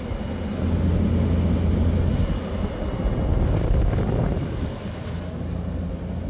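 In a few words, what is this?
heat pump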